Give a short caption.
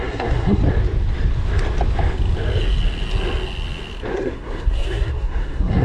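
Wind buffeting the microphone on a cyclocross bike ridden fast over bumpy grass. Many short knocks and rattles come from the bike hitting the rough ground, and a faint high-pitched tone comes and goes several times.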